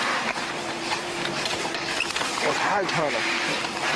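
Workshop ambience: a steady hum and hiss with scattered light clicks, and indistinct talk about three seconds in.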